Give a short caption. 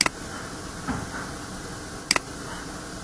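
Computer mouse clicks: about fifteen sharp single clicks at uneven intervals, a few coming in quick pairs, over a faint steady hiss.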